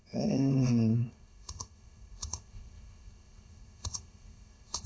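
Computer mouse clicking in quick pairs, press and release, four or five times, on an otherwise quiet recording. A short hum from a voice, held at one pitch, comes about half a second in.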